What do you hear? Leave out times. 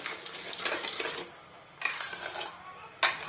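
Metal spoon scraping and clinking against a metal kadhai in quick, continuous strokes while stirring thick, bubbling jaggery syrup cooked down for chikki.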